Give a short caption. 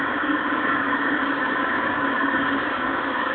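Steady drone of a car's engine and road noise heard from inside the cabin, a low hum with a higher whine above it.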